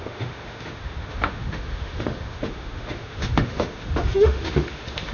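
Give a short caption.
Bumps, knocks and footsteps of a mattress being carried up a flight of stairs.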